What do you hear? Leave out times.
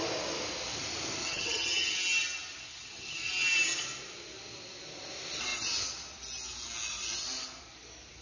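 Power tools at work in a bus-body workshop.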